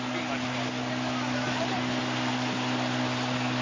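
Outboard motor of a small open boat running at a steady cruising speed, a constant low drone under a loud rush of wind and water. It stops abruptly just before the end.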